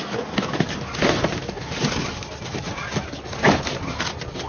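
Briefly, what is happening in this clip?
Plastic tarpaulin rustling and crinkling as it is handled and tied to a steel beam, with a few sharp clicks.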